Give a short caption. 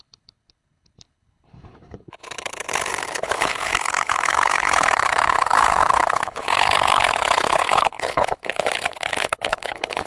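Corrugated cardboard box being torn apart.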